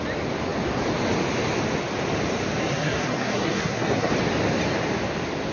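Sea surf washing in a steady, continuous rush, with wind noise on the microphone.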